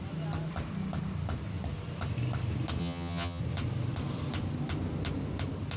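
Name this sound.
hammer on anvil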